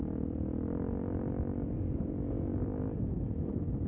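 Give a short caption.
Dirt bike engine running at a steady cruising speed, the revs rising briefly a few times, with wind noise on the helmet-mounted microphone.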